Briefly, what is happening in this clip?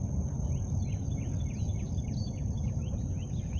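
Outdoor wildlife sounds.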